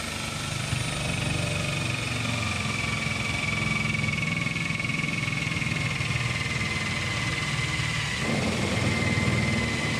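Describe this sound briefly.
Cordless drill driving a self-tapping screw through a sheet-metal patch panel.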